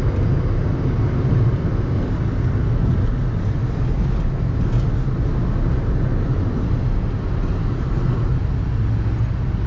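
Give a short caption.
Volkswagen Fox with its 1.2-litre three-cylinder petrol engine under way, a steady low rumble of engine and road noise.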